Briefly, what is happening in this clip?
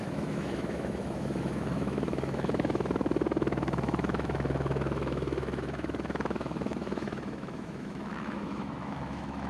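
A Schweizer 269C light piston helicopter hovering.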